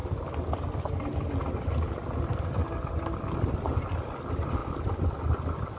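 Vehicle driving along a rough dirt track: a continuous, uneven low rumble with small knocks and rattles scattered through it.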